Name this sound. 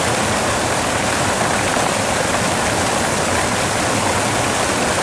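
waterfall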